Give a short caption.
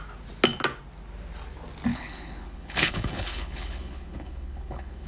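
Frozen coloured ice crunched between the teeth: a few sharp cracks as a stick of ice is bitten.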